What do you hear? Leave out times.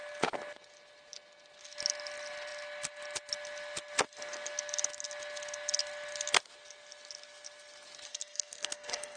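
Alaskan Malamute chewing and licking raw meat: wet, squishy smacking and tearing with irregular sharp clicks of teeth.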